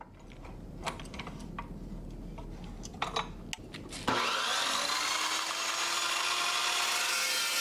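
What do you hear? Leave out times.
A few clicks and knocks of handling.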